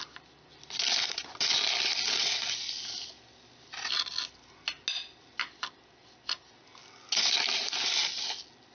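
A metal spoon scooping and pushing fine sand around a terracotta dish: gritty scraping in three spells, with a few sharp clinks of the spoon against the dish in between.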